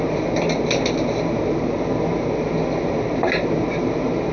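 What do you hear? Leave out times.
Light clicks and clinks of a metal-and-plastic shower head and a Kool-Aid packet being handled.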